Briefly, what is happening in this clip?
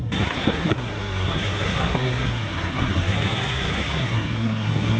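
Four-wheel-drive ute engine working under load as it crawls up a rocky rut, its pitch rising and falling with the throttle. There is a constant noisy rush from the vehicle and a few sharp knocks early on.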